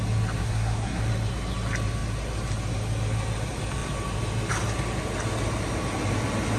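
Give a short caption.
Ford F-250 Super Duty pickup's engine idling steadily, a low even hum.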